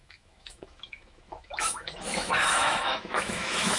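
Water sloshing and splashing in an ice-fishing hole as a live whitefish is let go back into it: a few faint drips first, then loud splashing starting about two and a half seconds in.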